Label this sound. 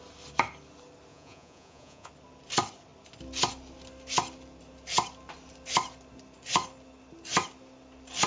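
knife chopping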